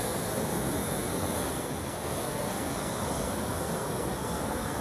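Surf washing on a beach, with wind buffeting the phone microphone: a steady, even rush of noise.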